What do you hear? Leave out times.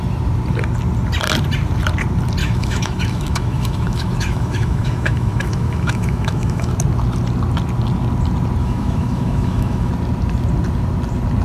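Dog chewing a raw chicken leg quarter, bone and all: wet gnawing with irregular sharp crunches.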